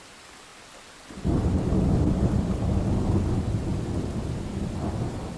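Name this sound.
thunder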